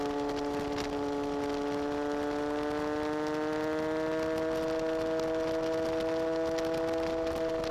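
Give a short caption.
Honda CBR954RR sport bike's inline-four engine running at cruising revs under a rush of wind on the microphone.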